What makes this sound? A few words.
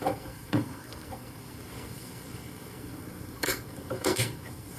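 turntable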